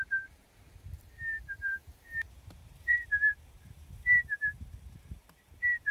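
A short whistled phrase, one higher note followed by two slightly lower ones, repeating about once a second, over wind rumbling on the microphone.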